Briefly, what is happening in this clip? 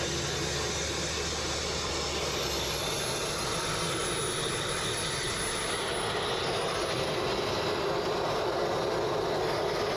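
Handheld sandblasting nozzle blasting abrasive onto stone with compressed air to strip paint.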